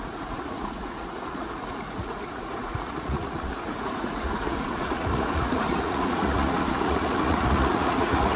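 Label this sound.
stream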